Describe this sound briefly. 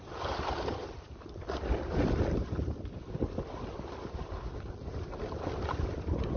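Wind buffeting the microphone of a skier moving downhill, with the swish of skis through fresh snow swelling and fading in waves with the turns.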